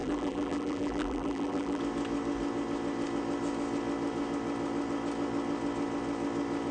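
A steady low background hum runs throughout, with a few faint scattered clicks from keyboard keys.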